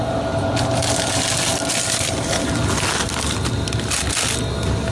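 Plastic bag of frozen edamame crinkling and crackling as it is handled, with a sharper crackle about four seconds in.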